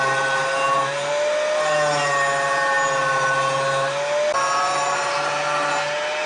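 Angle grinder with a thin cut-off disc cutting into a steel knife blank: a steady high motor whine over a grinding hiss, the pitch wavering slightly as the disc bites. There is an abrupt jump in the sound about two-thirds of the way through.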